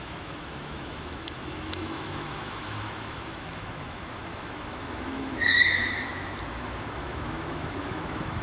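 A cat crunching dry kibble out of a plastic tub, with two sharp clicks about one and a half seconds in, over steady traffic rumble. About five and a half seconds in, a brief high-pitched squeal is the loudest sound.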